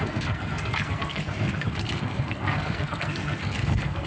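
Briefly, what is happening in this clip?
Water sloshing and trickling with scattered small clicks and knocks over a steady low hum.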